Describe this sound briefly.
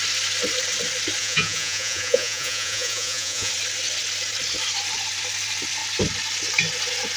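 Boiled lamb pieces and onions sizzling steadily in a hot stainless steel pot as they brown.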